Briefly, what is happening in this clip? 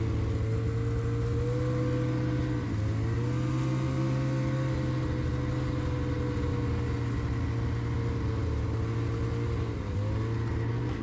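Snowmobile engine running steadily at cruising speed.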